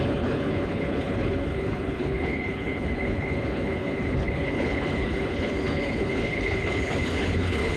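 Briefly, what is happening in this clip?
R188 subway train on the New York 7 line running at speed, heard from inside the car: a steady rolling rumble.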